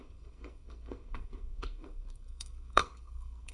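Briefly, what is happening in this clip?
A person biting into and chewing dry lumps of edible clay: a steady run of crisp crunches.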